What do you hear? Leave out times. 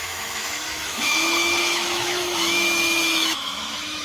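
Electric motors of a Huina radio-controlled toy excavator whining in short runs as the boom, arm and bucket move.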